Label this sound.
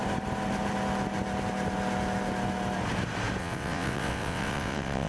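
motorcycle engine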